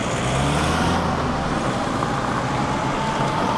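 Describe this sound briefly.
A Tatra T3 tram pulling away from a stop and passing close, its electric traction motors giving a steady whine over the rumble of steel wheels on the rails. Later, street traffic with a slowly rising whine.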